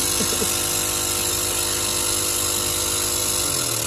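Fuel injector test bench running with a steady mechanical hum; near the end it turns into a fast, even pulsing.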